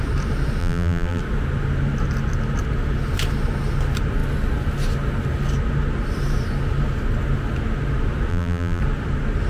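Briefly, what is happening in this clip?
Steady low hum of background machinery, with a few small sharp clicks.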